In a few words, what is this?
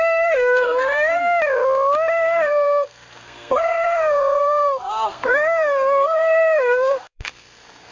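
howl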